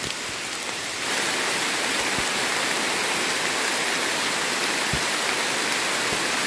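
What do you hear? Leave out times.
Steady heavy rain falling on rainforest foliage and leaf litter, with a few sharp drips now and then.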